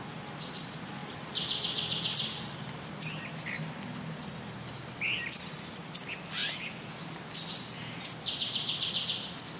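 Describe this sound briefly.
Birds chirping.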